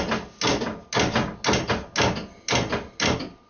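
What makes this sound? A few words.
relay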